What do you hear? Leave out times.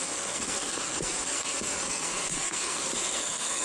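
Footsteps on a rocky trail: scattered sharp knocks and scrapes.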